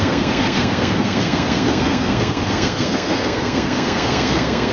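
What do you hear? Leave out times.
Double-stack intermodal freight train passing at close range: a steady rumble and the clatter of well-car wheels over the rails.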